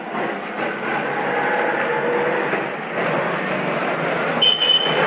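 Steady street background noise, the hum of passing traffic, with a brief high beep near the end.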